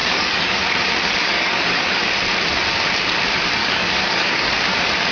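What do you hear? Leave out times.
Heavy thunderstorm rain pouring down, a loud, steady, unbroken rush.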